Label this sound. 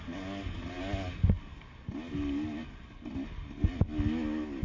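dirt bike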